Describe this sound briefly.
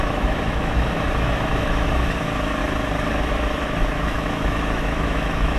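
Dirt bike engine running steadily while riding, with wind buffeting the microphone.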